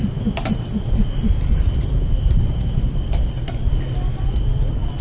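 Wood fire crackling under a kebab grill: scattered sharp clicks and pops over a low rumble, with a faint steady high tone.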